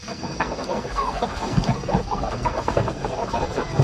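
A crowd of chickens clucking and fussing in a crowded crate, with scattered knocks and scuffles from the birds moving against each other and the box.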